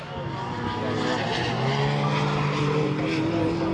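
Several racing cars' engines heard from a distance as a group of cars runs through a section of circuit, their notes climbing slowly in pitch and getting louder over the seconds.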